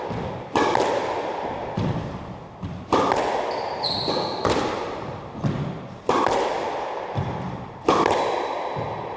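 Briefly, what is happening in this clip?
A racket-and-ball rally in an enclosed court.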